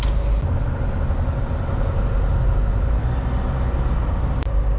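A car driving along a road, heard from inside the cabin: a steady low rumble of engine and tyres on the road.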